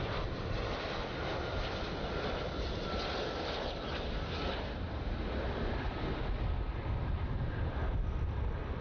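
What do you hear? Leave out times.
Boeing 757 airliner on final approach with its turbofan engines running: a steady deep rumble under a high whine of two tones.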